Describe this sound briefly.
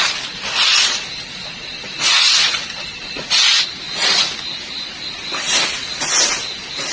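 Soft grass broom sweeping a concrete floor.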